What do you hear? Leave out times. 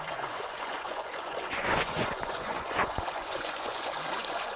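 Groundwater welling up out of the ground into a shallow puddle, bubbling and gurgling steadily.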